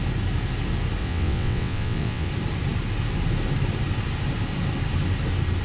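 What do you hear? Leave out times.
Steady low rumble of engine and road noise inside a moving tour bus.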